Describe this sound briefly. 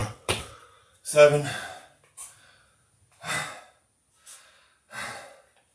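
A man breathing hard, winded from doing Navy SEAL burpees.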